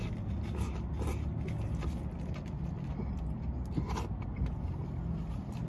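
Close-up chewing of a Whopper burger: a bite, then wet mouth sounds and small crunches scattered through, over a steady low hum.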